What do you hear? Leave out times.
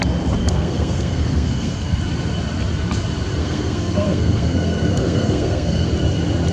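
Outdoor background ambience.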